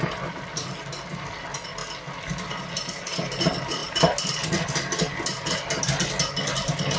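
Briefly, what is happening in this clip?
A wire whisk stirs flour and water into a thickening slurry in a small ceramic bowl: a fast, continuous run of light clicks and scrapes of the wires against the bowl. A steady low hum runs underneath.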